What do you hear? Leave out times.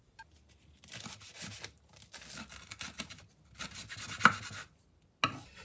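Cooking a quesadilla: on and off scraping and rubbing of a spatula and chopsticks against a frying pan and the tortilla, with a few sharp utensil clicks.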